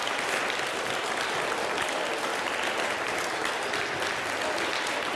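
A room of schoolchildren applauding, a dense, steady patter of many hands clapping.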